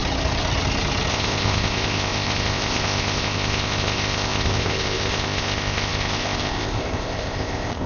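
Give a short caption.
Scania R truck's diesel engine idling steadily.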